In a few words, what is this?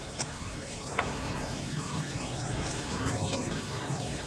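background noise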